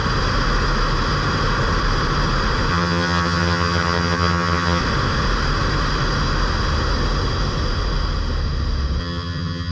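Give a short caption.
Steady driving noise from a stage-1-tuned Ford Fiesta mk8 1.5 TDCi diesel on the move: engine, tyres and wind rushing together without a break.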